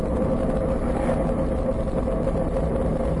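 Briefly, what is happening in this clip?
Steady engine and road noise of a car heard from inside the cabin through a dashcam, with a constant faint whine over it.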